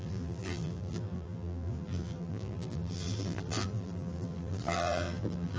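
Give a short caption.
Fabric rustling against a handheld phone's microphone in short bursts, among scattered clicks and knocks.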